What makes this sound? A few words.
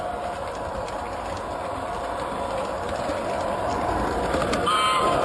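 model train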